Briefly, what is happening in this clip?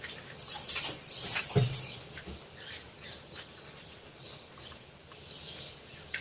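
Close eating sounds of someone working through spicy chicken feet by hand: scattered wet smacks, sucks and small clicks of lips and teeth as the skin is chewed and sucked off the bones.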